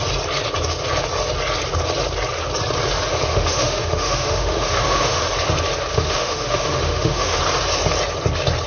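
Tomato sauce sizzling and bubbling in a stainless steel pot while a wooden spoon stirs it, scraping through the sauce. A sharp knock near the end.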